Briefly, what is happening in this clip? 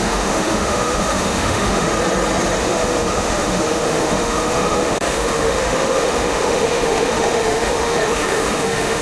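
Handheld hair dryer running steadily and loudly, an unbroken rush of blown air with a steady motor tone, as it blow-dries long hair.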